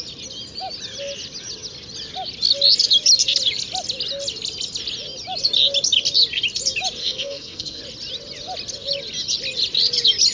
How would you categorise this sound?
Soundscapes > Nature